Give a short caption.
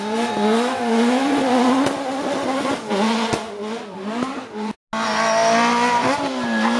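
Rally car engines at full throttle, the revs rising and falling repeatedly through gear changes.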